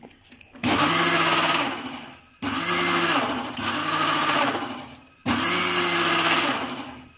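Indian mixer-grinder (mixie) run in three short pulses, each starting abruptly and winding down, as it churns milk cream (malai) with chilled water in its steel jar. This is the churning stage in which the butter separates from the buttermilk.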